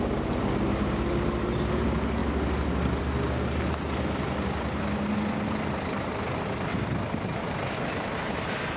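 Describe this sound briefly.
Heavy diesel engines of a tipper truck and an asphalt paver running together as asphalt is fed into the paver.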